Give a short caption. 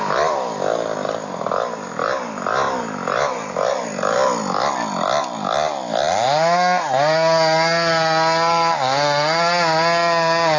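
Two-stroke chainsaw cutting through a sengon log.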